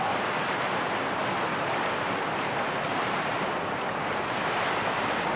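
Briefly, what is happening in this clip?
Whitewater rapids of a fast river rushing steadily over rocks.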